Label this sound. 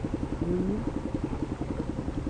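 engine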